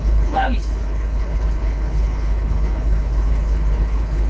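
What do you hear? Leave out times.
A steady low rumble.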